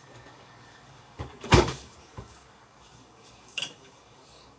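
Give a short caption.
Kitchen things being fetched and handled: a series of separate knocks and clunks, like cupboard doors and containers.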